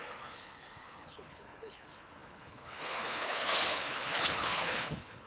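Electric motors and propellers of a homemade quadcopter spin up about two and a half seconds in: a loud whirring with a steady high whine. Just after five seconds the whirring drops and a sharp knock follows as the drone tips over on takeoff.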